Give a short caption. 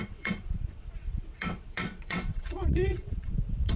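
Hammer blows ringing on the steel socket of a shovel as the rivets holding the handle are driven out. A few faint taps come early.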